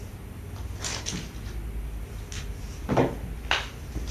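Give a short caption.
A cat at play: irregular rustling, scrabbling and knocking.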